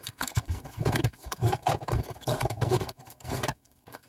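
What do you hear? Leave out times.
Plastic housing of a Xiaomi Mi Robot Vacuum 1S being unscrewed and pried apart by hand: scattered light clicks and knocks of a screwdriver and plastic parts.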